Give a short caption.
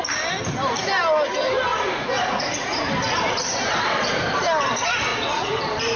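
A basketball dribbling on a hardwood gym floor. Overlapping voices of spectators and players call out throughout, echoing in the large gym.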